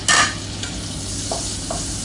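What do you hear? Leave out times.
Tomatoes, onion and garlic sizzling in hot oil in a frying pan while a wooden spatula stirs them, with a few light knocks of the spatula on the pan.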